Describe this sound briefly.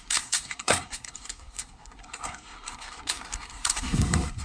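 Duct tape being pulled off the roll and torn.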